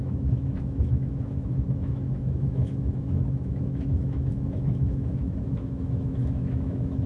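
Mercury 150 Pro XS outboard running flat out at top speed, about 5500 rpm, heard aboard the planing boat: a steady engine tone over a dense rushing rumble, holding pitch without rising or falling.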